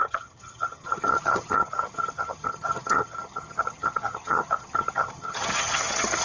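Stone roller scraping back and forth on a grinding slab as garlic is ground to paste: repeated short strokes, a few a second. About five seconds in, this gives way abruptly to a steady sizzle of fish pieces frying in hot oil in a wok.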